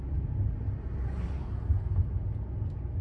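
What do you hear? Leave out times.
A VW California camper van driving uphill, heard from inside the cabin: a steady low engine and road rumble.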